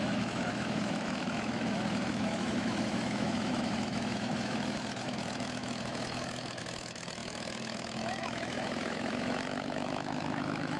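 Propeller-driven piston aircraft engine running steadily at low power, as for taxiing, with an unbroken hum.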